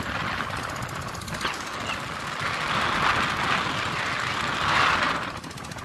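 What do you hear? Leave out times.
Royal Enfield Bullet single-cylinder motorcycle running under way, its rapid thumping mixed with steady wind rush on the microphone.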